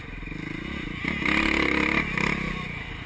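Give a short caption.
KTM motocross bike's engine revving up and down again and again as it is ridden hard around a dirt track, with frequent sharp knocks and clatter.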